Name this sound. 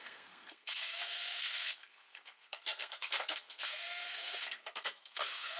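cordless drill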